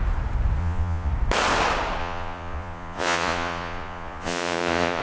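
Funke Pirat P1 firecrackers going off one after another: four sharp bangs about a second and a half apart, each with a long echoing tail.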